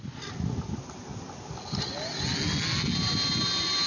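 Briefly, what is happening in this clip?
Radio-controlled model airplane's motor and propeller running up for a take-off from grass.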